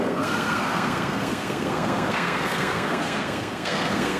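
Ice hockey play on an indoor rink: skate blades scraping the ice and sticks and puck clacking, with thuds, over a steady din.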